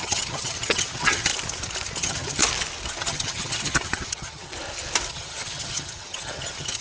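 Mountain bike rolling fast over a rocky dirt singletrack: tyres crunching over dirt and loose stones, with irregular clicks and rattles from the bike as it jolts over the rocks, above a low rumble.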